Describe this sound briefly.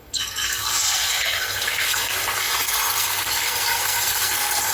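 A few sharp taps.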